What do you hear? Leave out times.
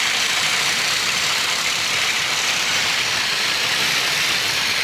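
Motorized Thomas & Friends toy trains running on plastic track: a steady high whir of small battery-powered motors and gears, with the rolling of their wagons and coaches.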